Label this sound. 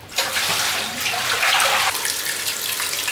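pouring water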